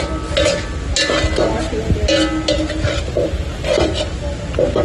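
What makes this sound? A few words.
spoon in pot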